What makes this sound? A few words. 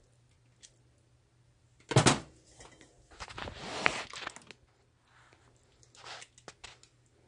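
container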